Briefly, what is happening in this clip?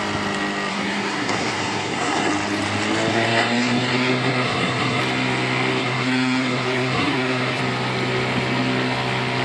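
Outboard motor driving a pontoon camper boat, running steadily over churning water.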